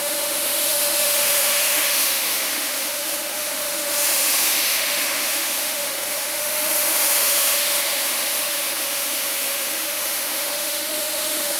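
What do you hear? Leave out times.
Rotary carpet-scrubbing machine running, a steady motor hum under the hiss of its brush working through shampoo foam on a rug.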